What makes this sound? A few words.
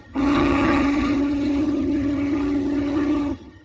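steam whistle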